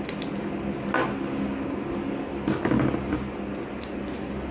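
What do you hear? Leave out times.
Small handling sounds of a bare phone motherboard and its cable being worked against a battery-connector test box.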